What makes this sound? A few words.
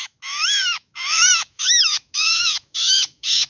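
bird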